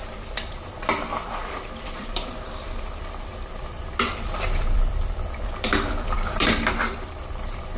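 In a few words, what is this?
ladle stirring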